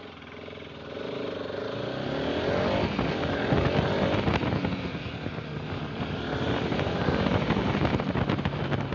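Motorcycle engine pulling away and riding off, its note climbing in pitch and loudness over the first three seconds as it accelerates, then running on steadily.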